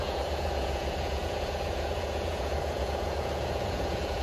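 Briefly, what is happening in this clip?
A motor running steadily with a constant drone.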